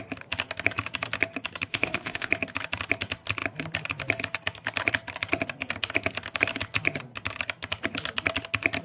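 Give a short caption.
Steady, fast typing on a Vortexseries VX5 mechanical keyboard with factory-lubed Outemu Brown tactile switches and PBT keycaps: a dense stream of key clacks broken by a few brief pauses.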